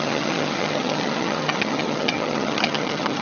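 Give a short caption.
Heavy rain falling steadily, with scattered sharp clicks of drops striking nearby.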